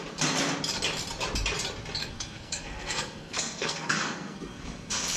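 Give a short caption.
Steel scaffold tubes and perforated steel scaffold decks clanking and knocking together as they are handled and set in place, in many irregular metallic strikes.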